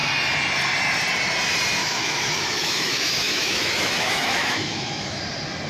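Jet engines of a large military transport aircraft running close by: a loud steady roar with a high whine that falls slightly in pitch. The whine drops away abruptly about four and a half seconds in.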